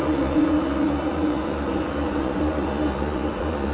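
Steady machine hum: one constant mid-pitched tone over a low rumble, with no change in speed.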